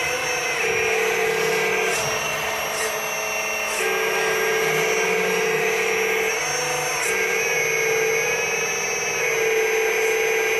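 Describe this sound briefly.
Radio-controlled scale model CAT hydraulic excavator running: a steady electric motor and pump whine that steps up and down in pitch and loudness as the boom, bucket and swing are worked. There are a couple of short clicks.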